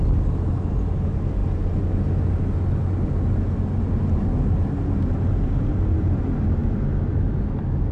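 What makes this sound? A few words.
car interior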